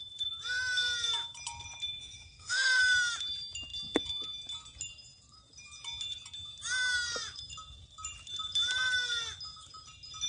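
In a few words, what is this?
goat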